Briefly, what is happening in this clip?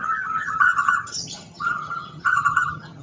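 Zebra dove (perkutut) cooing.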